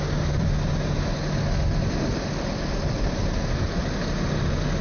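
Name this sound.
ship machinery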